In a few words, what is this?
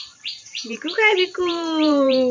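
bird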